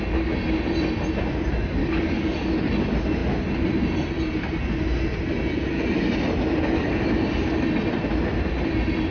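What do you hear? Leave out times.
Union Pacific freight train's loaded flatcars rolling steadily past: steel wheels clattering over the rail joints over a continuous rumble and a steady hum.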